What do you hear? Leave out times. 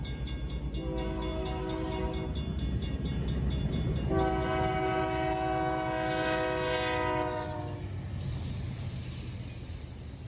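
Norfolk Southern freight locomotive sounding its multi-tone horn for the grade crossing.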